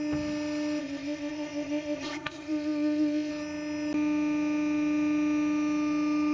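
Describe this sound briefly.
Hydraulic power pack running: electric motor and pump with a steady, loud whine.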